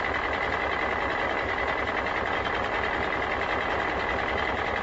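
Steady machine drone with a fast, even pulsing and a thin high tone, holding unchanged throughout.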